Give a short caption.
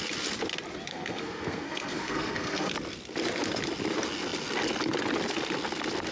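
Mountain bike descending a rough enduro trail at speed: continuous tyre rumble over dirt, roots and rocks, with frequent sharp rattling knocks from the bike as it hits bumps.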